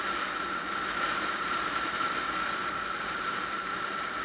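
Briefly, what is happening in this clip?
Yamaha FZ-09 motorcycle cruising down a road: steady wind and road noise with the engine running underneath and a steady high whine.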